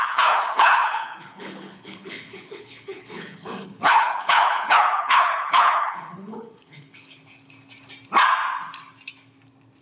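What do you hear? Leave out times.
A dog barking in bursts of several quick barks.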